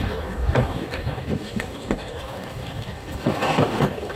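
Aboard a small fishing boat: a steady wash of wind and water with scattered sharp knocks and clicks of hull and tackle, one loud knock about a second in and a quick run of three near the end.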